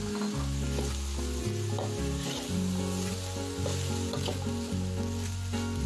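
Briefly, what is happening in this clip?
Rice, sausage and vegetables sizzling in a stainless steel wok while a metal spatula stirs and tosses them, with scattered sharp scrapes and taps of the spatula against the pan.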